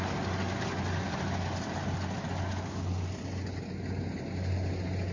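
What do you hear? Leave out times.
Rice combine harvester running steadily: a loud, steady low engine hum under a dense rushing noise.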